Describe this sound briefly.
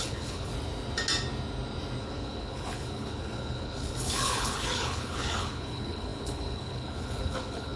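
Wooden chopstick stirring and knocking against a nonstick wok of heating oil and soy sauce, a few sharp taps.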